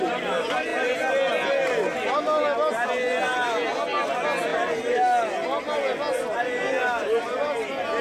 owinomarket, Kampala, Uganda - owino in
people selling used clothes from all over the world for 2000 ugandashilling, recorded with a zoom h2